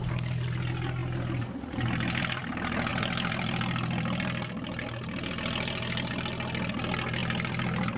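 Original Gray Marine 140 flathead straight-six running steadily at idle, heard at the stern's wet exhaust outlet, with cooling water spilling out with the exhaust. The engine note dips briefly a little over a second in.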